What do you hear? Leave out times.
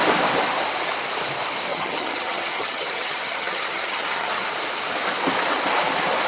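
Sea waves washing in over rocks.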